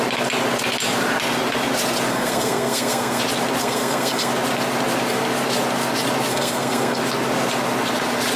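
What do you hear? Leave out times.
Hand tools and metal parts clinking against an 18 horsepower Briggs engine being taken apart on a workbench.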